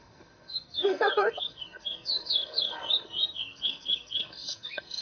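Caged Trinidad bullfinch singing: a fast run of short, high, down-slurred whistled notes, about four or five a second, lasting some five seconds. A short, louder, rougher note comes about half a second in.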